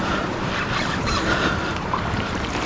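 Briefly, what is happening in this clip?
Ocean waves washing over a rocky reef edge, with wind buffeting the microphone.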